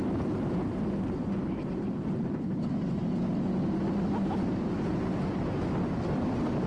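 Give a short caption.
Loud, steady rush of wind on the rider-mounted microphone together with the rumble of a Mako coaster train running at speed along its steel track.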